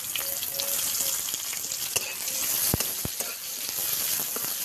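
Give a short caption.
Sliced onions sizzling in hot mustard oil in a wok, stirred with a flat spatula. There is a steady frying hiss, with a few sharp clicks of the spatula against the pan.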